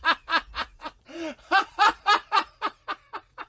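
Laughter in quick, repeated bursts, about four or five a second, trailing off near the end.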